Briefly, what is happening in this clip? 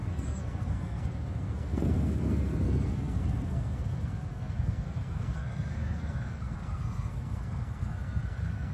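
Several Indian V-twin touring motorcycles running as the group rides off one after another.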